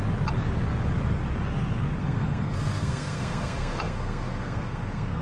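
Deep, rumbling ambient drone of a cinematic intro soundtrack, with a hissing swell about two and a half seconds in and two faint, brief sparkling chimes.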